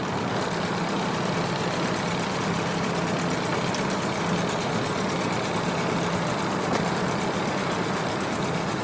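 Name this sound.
outboard motor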